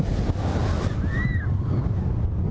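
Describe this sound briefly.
Wind buffeting the microphone over the rumble of The Big One's steel roller-coaster train running on its track.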